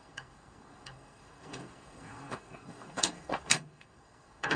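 Ratchet spanner clicking in short irregular runs as bolts through a spare wheel carrier bracket on a van's rear door are tightened, with a louder clack near the end.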